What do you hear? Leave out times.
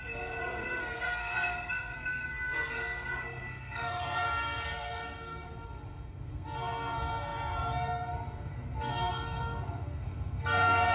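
Air horn of a Florida East Coast SD40-2 diesel locomotive blowing a chord of several notes in repeated long and short blasts, the pattern sounded for grade crossings, growing louder as the train approaches. A low rumble of the train runs underneath.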